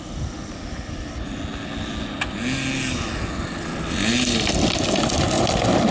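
10 cc nitro glow engine of a Depron RC plane running at low throttle as it comes in to land. It gets louder from about halfway, as the plane touches down and rolls on grass, with many small clicks and rattles over the engine.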